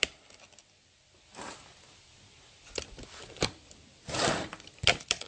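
Glasses and chemical cans being handled and set down on a stainless steel workbench: scattered clicks and knocks, a brief rustle a little past the middle, and a quick run of sharp clicks near the end.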